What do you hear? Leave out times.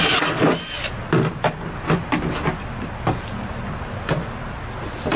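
Power drill boring holes through the wall of a plastic sump basin to perforate it.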